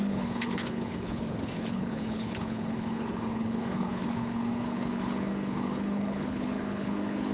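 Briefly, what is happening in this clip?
Stock 1972 Ford Bronco's engine running steadily under load while driving, with a constant hum of road noise.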